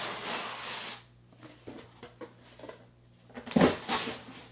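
Foam packing being slid and pulled out of a cardboard box: a scraping rustle lasting about two seconds, then a few light taps and a loud thump about three and a half seconds in, with a smaller knock just after.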